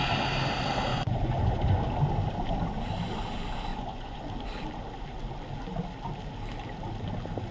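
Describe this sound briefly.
Underwater ambience picked up through a dive camera's housing: a steady, muffled rush of water noise with gurgling.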